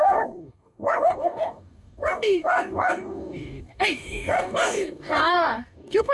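Dog barking repeatedly in short clusters, with a longer, wavering bark near the end.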